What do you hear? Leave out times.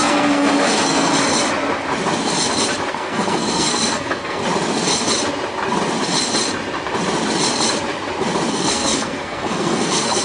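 A pair of coupled TGV Atlantique high-speed trainsets passing at speed.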